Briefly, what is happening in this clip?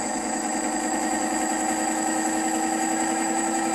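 A 3D-printed permanent-magnet generator's rotor and its drive running on a test rig, a steady mechanical hum and whine that slowly climbs in pitch as the rotor gathers speed.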